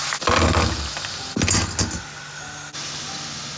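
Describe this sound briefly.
Batter-coated fish frying in oil with a light sizzle.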